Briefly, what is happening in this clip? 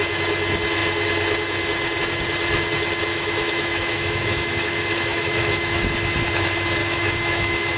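Cordless drill running steadily with an even whine, its hollow bit grinding a hole into a glass bottle under a trickle of cooling water.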